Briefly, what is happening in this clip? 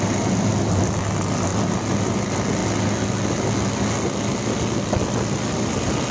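Bajaj Pulsar 220's single-cylinder four-stroke engine running steadily under way, with wind and road rush on the bike-mounted camera's microphone.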